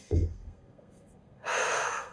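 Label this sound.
breathing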